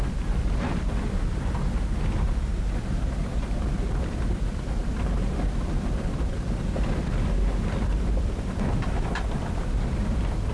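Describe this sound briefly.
Land Rover Defender heard from inside the cab, driving slowly over a rough dirt track: a steady low rumble of engine and running gear, with a few brief knocks as it goes over bumps.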